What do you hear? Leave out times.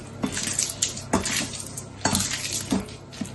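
Raw seasoned chicken breasts being squeezed and turned by hand in a bowl: irregular wet squelches and slaps.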